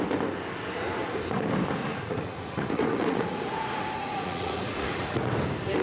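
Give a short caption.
Fireworks bursting in quick succession, bang after bang over a continuous rumble, with no break.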